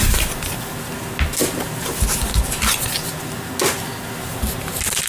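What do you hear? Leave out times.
Trading cards being handled and set down on a tabletop.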